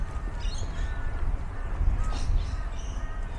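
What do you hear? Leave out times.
Several birds calling, many short chirps and whistles overlapping, over a steady low rumble.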